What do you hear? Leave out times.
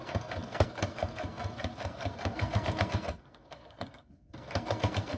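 Electric sewing machine stitching a seam through fabric, in two runs.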